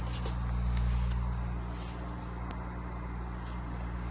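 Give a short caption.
Fujimo SOHO Deluxe massage chair running, its motors giving a steady low hum that swells and eases slowly, with a few faint clicks.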